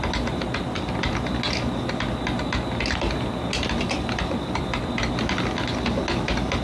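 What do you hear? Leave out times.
Typing on a computer keyboard.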